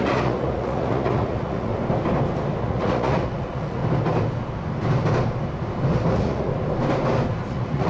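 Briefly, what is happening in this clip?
521 series electric train heard from inside its motor car while running.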